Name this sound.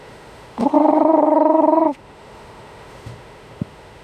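call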